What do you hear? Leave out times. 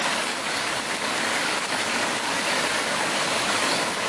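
Steady water noise with a few faint clicks.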